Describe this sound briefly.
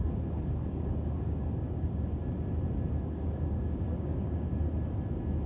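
Airbus A320 heard from inside the cabin over the wing during the climb after take-off: the steady deep rumble of the engines and airflow at climb thrust, with a faint steady high whine above it.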